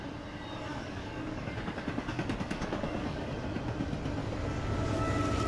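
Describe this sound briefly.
Freight train cars rolling past close by.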